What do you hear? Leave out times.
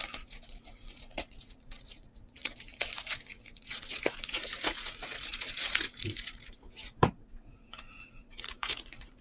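Foil trading-card pack wrapper crinkling and being torn open, in several stretches of crackling with sharp clicks and taps in between.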